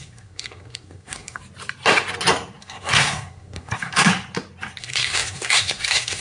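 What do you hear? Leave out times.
Kitchen handling sounds.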